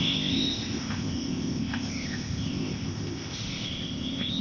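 Woodland ambience: a bird calls twice, short rising whistles near the start and near the end, over a steady low background rumble and a thin high steady hum, with a few faint ticks.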